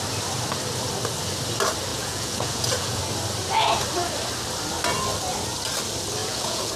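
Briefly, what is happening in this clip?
Palm weevil grubs frying in hot oil in a wok: a steady sizzle as a metal ladle stirs them. A few sharp clicks and pops are scattered through it.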